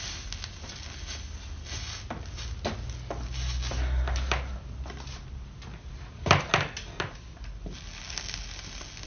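Handling noise as stained-glass lampshade panels are moved and lifted on a workbench: rustling throughout, scattered light clicks of glass, and a sharper cluster of clacks about six and a half seconds in.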